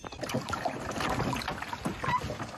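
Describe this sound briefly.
Canoe being paddled.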